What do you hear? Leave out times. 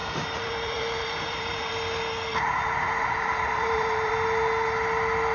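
Small battery-powered electric air pump running steadily as it inflates a sleeping pad.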